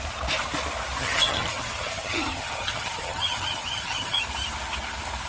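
Water running steadily along a narrow brick-lined water channel, with a bird giving a quick run of about six short chirps about three seconds in.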